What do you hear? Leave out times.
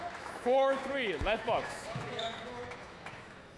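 Squash rally.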